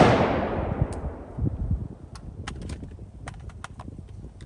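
The echo of an AR-15 rifle shot fired just before, rolling away and fading over about a second, followed by scattered light clicks and ticks.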